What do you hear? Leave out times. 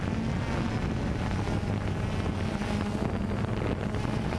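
DJI Phantom 2 quadcopter's motors and propellers buzzing in flight, the pitch wavering up and down as the motors speed up and slow down, with wind buffeting the microphone.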